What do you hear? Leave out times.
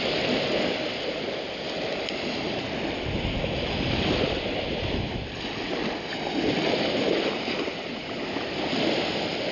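Small ocean waves breaking and washing up a sandy beach.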